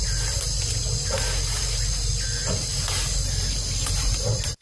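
A faint, steady chorus of insects in the forest, a high continuous drone, with a few light ticks. The sound drops out for an instant near the end.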